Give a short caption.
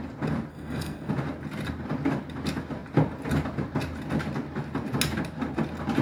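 Beko WTK104121W front-loading washing machine tumbling a wet load in the wash, its drum motor humming steadily under a rapid, irregular clatter of clicks and knocks.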